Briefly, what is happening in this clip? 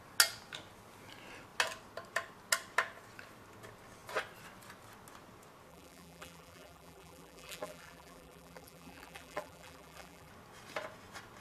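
Screwdriver and small screws clicking and clinking against the DVR case while the hard drive's mounting screws are taken out: irregular sharp metal ticks, a few louder clanks among them.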